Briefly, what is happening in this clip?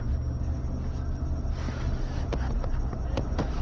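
Steady low rumble inside a minivan's cabin, with a few light knocks and rubs from the handheld camera being moved.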